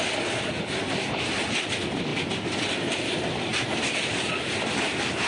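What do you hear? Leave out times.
Container flat wagons of a freight train rolling past at close range: a steady loud clatter and rumble of steel wheels on the rails, with repeated clicks.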